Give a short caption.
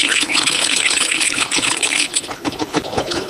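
Hand-cranked homemade sheet-metal roller bender driven through a motorcycle engine gearbox and chain, turning as it rolls a thin steel sheet into a curve. The gear train and chain make a rapid, steady clicking and rattling.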